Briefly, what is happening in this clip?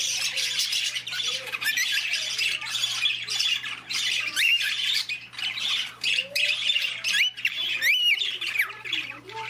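Cockatiels and other cage birds chattering and squawking together: a dense, continuous stream of short, high squeaks and whistles, over a steady low hum.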